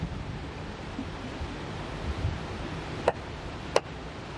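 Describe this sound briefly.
Batoning a log: a wooden club knocks on the spine of a machete driven into the top of an upright log, splitting it lengthwise. One sharp knock.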